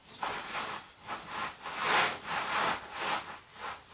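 A run of soft scuffs and rubbing from bare feet shifting on a rubber balance disc as a person steps onto it and finds his balance.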